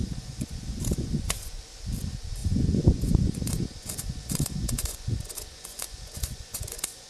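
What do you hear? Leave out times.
Stick-welding arc powered by car batteries, crackling and sputtering in quick irregular bursts as the rod strikes and breaks the arc again and again.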